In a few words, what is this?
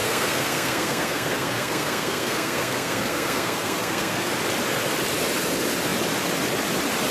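river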